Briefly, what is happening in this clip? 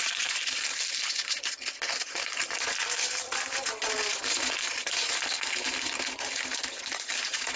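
A sheet of paper crumpling and crinkling as it is rubbed over a chisel blade to wipe it clean.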